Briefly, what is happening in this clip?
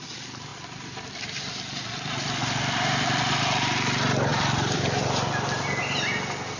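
A motor vehicle passing by.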